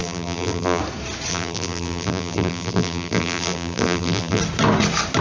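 White plastic spoon stirring and scraping a thick fish-bait dough in a plastic bowl, with irregular knocks of the spoon against the bowl; the sharpest knock comes about four seconds in.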